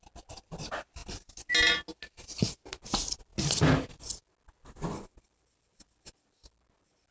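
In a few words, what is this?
knocks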